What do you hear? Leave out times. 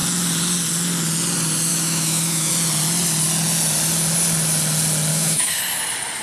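Modified pulling tractor's turbocharged V8 engine running hard at steady high revs.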